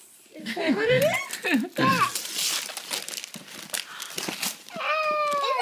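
Packaging on a present box being crinkled and torn for about two seconds in the middle, between short wavering voice sounds at the start and near the end.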